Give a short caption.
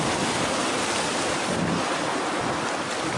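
Wind buffeting the microphone over the wash of choppy sea, rising and falling in gusts.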